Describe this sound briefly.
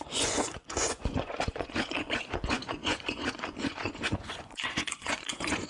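Close-miked chewing and biting of food: a continuous run of small, moist mouth clicks and bites.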